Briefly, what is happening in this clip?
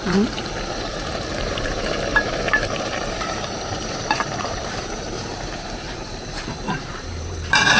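Wooden spatula stirring thick egusi soup in an aluminium pot on a gas burner, the soup simmering with a steady sizzle and a few light scraping clicks.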